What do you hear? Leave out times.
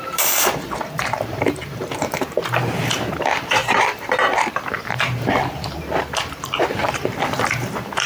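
Close-up chewing and wet mouth smacking from a man eating rice and chicken curry by hand, with many small clicks.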